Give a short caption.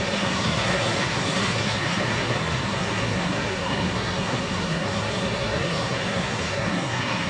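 A-10 Thunderbolt II jets taxiing, their twin TF34 turbofan engines running at taxi power with a steady jet noise and a held whine.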